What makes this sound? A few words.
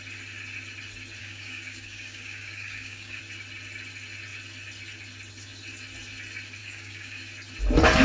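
dishwasher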